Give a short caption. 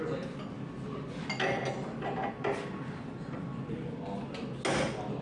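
Metal tools clinking and knocking during a tool change on a vertical milling machine, a wrench working on the drawbar at the top of the spindle to free the tool from the collet. There are a handful of separate sharp clinks.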